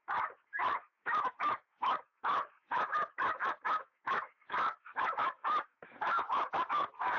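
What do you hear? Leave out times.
Hog dogs baying a bayed-up wild sow hog.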